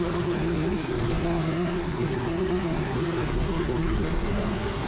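The Washington State Ferries MV Puyallup under way: a steady machinery hum with one constant tone over a low rumble, and the noise of wind and churning wake water.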